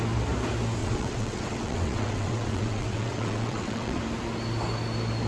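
Steady noise of a New York City subway train: a low hum over an even rush, with a faint thin squeal for about a second, about four and a half seconds in.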